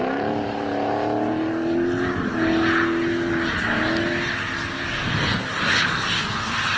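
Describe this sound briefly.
BMW drift cars' engines revving up and down again and again through slides.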